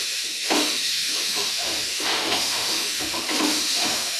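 Coarsely ground green peas and spice masala frying in a little oil in a metal pan, sizzling steadily while a spoon stirs them, with a few scrapes and knocks of the spoon against the pan.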